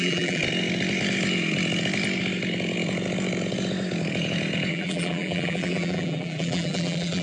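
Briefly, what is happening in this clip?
Gasoline chainsaw running while cutting through a coconut palm trunk, a steady engine note for most of the time.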